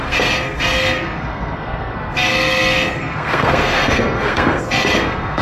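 Electric intercom buzzer sounding in bursts: a couple of short buzzes, a longer one of almost a second, then short buzzes again, with a few soft knocks in between.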